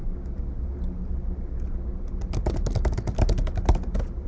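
Typing on a computer keyboard: a few keystrokes right at the start, then a quick run of keystrokes from about two and a half to four seconds in.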